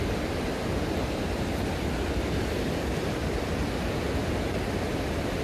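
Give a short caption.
Steady rushing of a mountain river's flowing water.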